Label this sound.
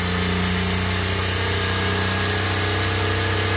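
van engine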